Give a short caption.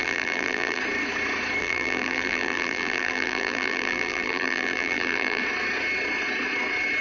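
Borewell drilling rig running steadily while drilling into the ground: a loud, even mechanical noise with a thin high whine held throughout.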